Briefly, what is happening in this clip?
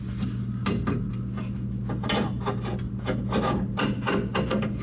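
Hand-tool and hardware work on a side-by-side's steel lift bracket and shock mount.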